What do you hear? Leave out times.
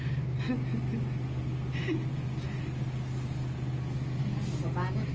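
Steady low hum of a glass-walled passenger elevator descending, with no change in pitch or level.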